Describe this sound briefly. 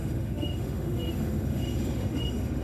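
Log truck running with a steady low rumble of engine and road noise.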